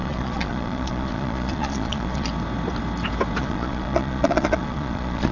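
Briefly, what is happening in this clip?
Flatbread being torn by hand and chewed: scattered soft crackles and clicks over a steady background hum.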